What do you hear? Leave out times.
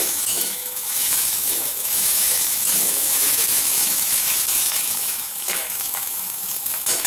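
Sliced onions sizzling as they fry in hot mustard oil in a metal kadai, stirred with a metal spatula that scrapes and clicks against the pan now and then; the onions are being fried until lightly browned.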